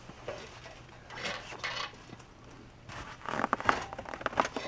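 Handling noises: a brief hiss and scattered clicks and scrapes, getting busier about three and a half seconds in.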